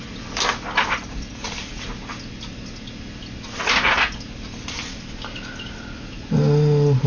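Pages of a thick glossy comics catalog being turned by hand: a few soft rustles and swishes, the loudest about three and a half seconds in. Near the end comes a short low hum.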